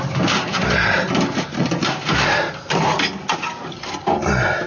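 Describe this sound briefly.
Metal clanking and rattling from a Coleman double-burner camp stove as its steel case is opened and the lid, grate and red fuel tank are handled.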